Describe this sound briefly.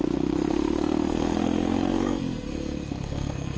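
Motorcycle engine running while riding, its pitch climbing through each gear and dropping sharply at several gear changes.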